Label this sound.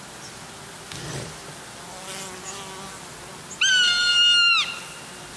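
raptor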